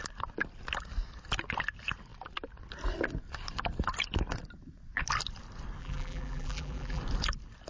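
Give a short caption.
Water gurgling and rushing around an underwater camera during a freedive, with many sharp clicks and knocks.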